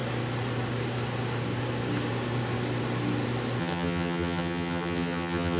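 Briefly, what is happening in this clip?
Steady low hum of a workshop ventilation fan running.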